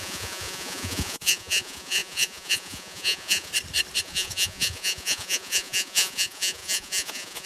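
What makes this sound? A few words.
tapping knife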